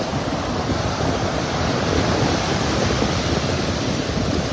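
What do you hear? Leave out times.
Atlantic Ocean surf breaking and washing up the beach: a continuous rushing that swells and eases as each wave comes in.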